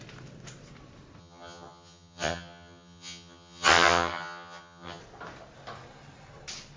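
Knocks and clunks from a cast-iron hand printing press being worked. The loudest is a sudden bang about three and a half seconds in that dies away over about a second, with a smaller knock just before it and lighter clicks around them.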